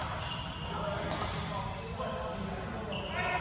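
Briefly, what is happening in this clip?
A badminton rally in a large, echoing sports hall: rackets strike the shuttlecock with sharp pops at irregular intervals, and shoes squeak on the court floor.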